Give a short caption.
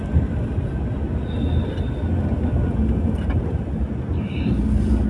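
Car interior road noise while driving: a steady low rumble of engine and tyres, with a few light knocks.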